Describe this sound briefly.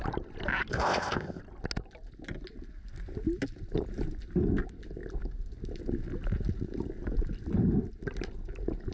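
Water sloshing and gurgling around a camera held just under the surface, with irregular surges and short knocks throughout.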